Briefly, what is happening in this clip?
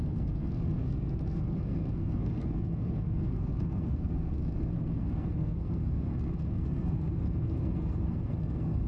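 Cabin noise of a Boeing 747-400 climbing out just after takeoff: its engines and the rushing air make a loud, steady low rumble heard from inside the cabin.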